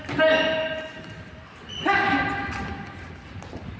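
Two loud wordless shouts from a man, one near the start and one about two seconds in, each held and then fading over about a second, with echo from a large hall.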